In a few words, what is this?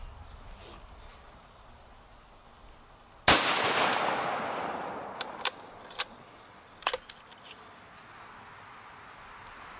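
rifle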